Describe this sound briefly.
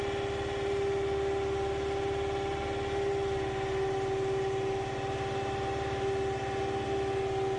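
Kukje 5015-N tractor's diesel engine heard from inside the cab, running steadily at working revs while driving.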